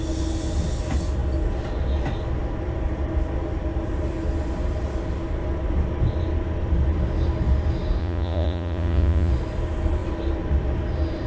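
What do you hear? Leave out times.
Electric locomotive running along the line, heard inside the cab.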